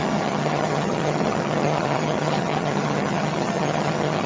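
Steady background noise, an even whoosh like a running fan, with no distinct events.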